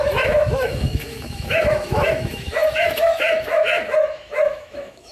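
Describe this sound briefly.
A dog barking over and over in short, uneven bursts, with a held whine between the barks.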